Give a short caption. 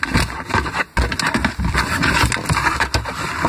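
Cardboard box flaps being handled and pulled open: an irregular run of rustling, scraping and knocks, heard from inside the box.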